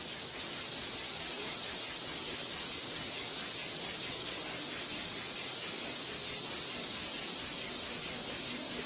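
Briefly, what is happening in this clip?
Hair clipper blade being rubbed back and forth flat on a sharpening stone: a steady, even scraping of metal on stone that starts abruptly.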